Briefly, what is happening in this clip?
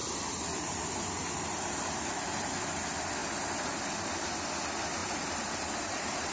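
Tractor-driven Sonalika maize thresher with a 64-inch drum, shelling maize cobs. It gives a loud, steady noise, with the low hum of the powering Sonalika 32 hp tractor engine underneath.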